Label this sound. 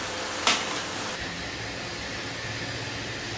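machine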